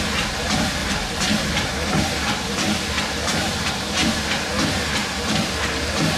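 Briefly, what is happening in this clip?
Walking pad treadmill running.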